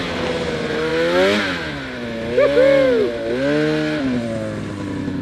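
Snowmobile engine revving up and down repeatedly while pushing through deep powder, with its hardest rev a little past halfway, then settling to a steadier pitch near the end.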